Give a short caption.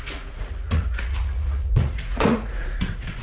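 Footsteps climbing bare, worn wooden stairs.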